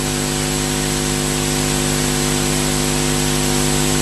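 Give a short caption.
Steady electrical mains hum with a stack of buzzing overtones and a faint hiss, unchanging throughout.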